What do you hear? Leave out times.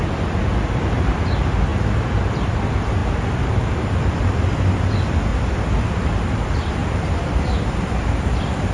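Outdoor city street ambience: a steady low rumble of urban background noise.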